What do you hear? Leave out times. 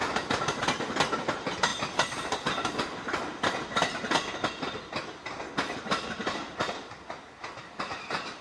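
Tobu 100 series 'Spacia' electric limited-express train pulling away and running past.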